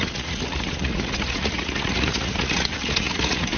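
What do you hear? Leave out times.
Mountain bike riding fast down a dirt forest trail: a steady rumble of tyres over dirt and roots, with the chain and frame rattling, and wind buffeting the microphone.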